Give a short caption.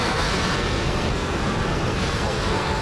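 Small sea waves breaking and washing up on a sandy beach.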